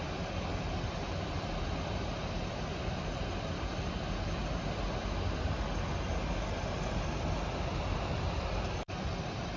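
Steady low rumble inside a car's cabin as it drives slowly through a flooded street: engine and tyres running through standing water. There is a split-second gap in the sound near the end.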